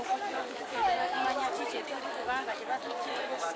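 A woman speaking, with a crowd chattering behind her.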